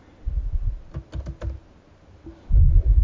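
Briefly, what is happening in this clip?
Computer keyboard keys pressed in short, irregular clusters.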